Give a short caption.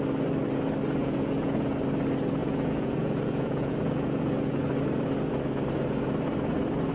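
Heavy diesel machinery of a self-propelled sugar beet harvester and a tracked tractor running at a steady working pitch, a constant engine drone.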